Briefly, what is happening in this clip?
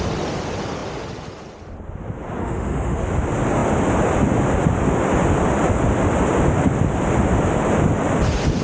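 Bleabeck Force waterfall rushing over rocks in a steady, dense roar of falling water, with wind buffeting the microphone.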